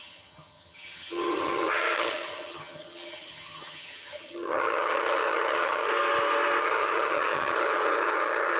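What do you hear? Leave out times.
Steam locomotive whistle sounding as the engine approaches.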